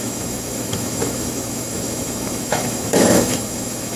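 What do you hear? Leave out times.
Mostly near silence with faint ticks of hand work on a BlackBerry Curve 9300's plastic casing and a precision screwdriver.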